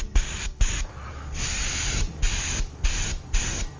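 Airbrush spraying acrylic paint in short hissy spurts, about eight of them, with one longer spurt about one and a half seconds in.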